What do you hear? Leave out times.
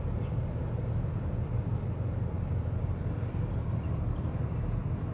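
Deep, steady rumble of a large container ship's engine and machinery as the ship passes close by, with a low buffeting roar mixed in.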